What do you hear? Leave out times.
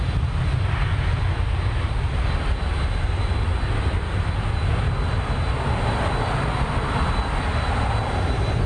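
Boeing 737-800's two CFM56 turbofan engines at takeoff thrust as the airliner lifts off and climbs out: a loud, steady, deep jet noise with no letup.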